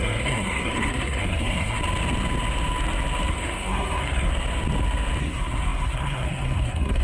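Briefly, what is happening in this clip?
Diesel locomotive passing close by, its engine running with a high whine that slowly falls in pitch through the pass, over the rumble of wheels on the rails.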